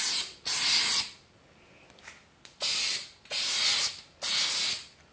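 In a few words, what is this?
spray can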